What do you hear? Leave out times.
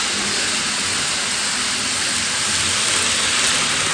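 N-gauge model trains running on the track: a steady high-pitched whirring hiss from the motors and wheels.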